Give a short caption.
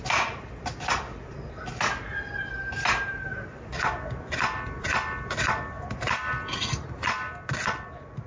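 Kitchen knife slicing onions on a wooden cutting board.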